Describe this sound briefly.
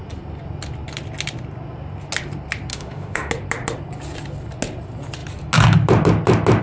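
Hard plastic toy parts being handled: a frog-on-skateboard toy and its frog figure clicking, knocking and scraping.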